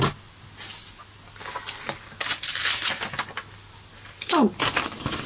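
Paper rustling and crinkling as a paper instruction booklet is handled and opened and its pages turned, in short stretches. There is a single light knock near the start and a short sharp sound near the end.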